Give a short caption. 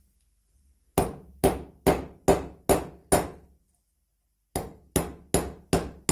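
A hammer striking old rusty nails against a small steel anvil to straighten them.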